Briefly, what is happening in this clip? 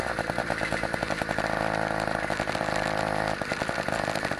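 A small two-stroke engine on a motorized Huffy bicycle running under way. Its pitch climbs several times as the throttle is opened and the bike gathers speed, with short dips when the throttle is eased.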